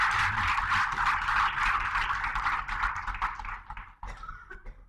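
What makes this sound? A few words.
applause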